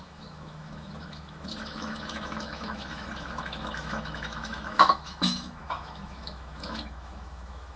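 Tap water running and splashing into a stainless steel kitchen sink as fish pieces are rinsed under it by hand. Two sharp clicks come about five and five and a half seconds in, the loudest sounds here.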